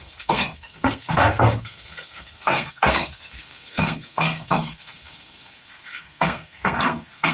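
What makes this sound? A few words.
spoon and pan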